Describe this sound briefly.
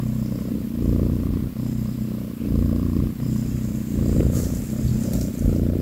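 Cat purring while kittens nurse, a low, continuous purr that swells and fades in a regular rhythm with each breath. A few faint ticks are heard now and then.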